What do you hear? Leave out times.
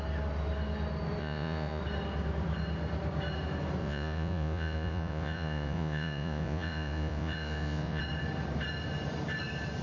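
Metrolink diesel passenger trains: a locomotive's steady engine drone passing close.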